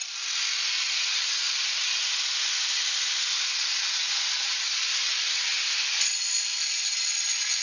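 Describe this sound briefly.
Corded angle grinder cutting into steel, its motor whine sagging in pitch each time the disc bites and climbing back between passes.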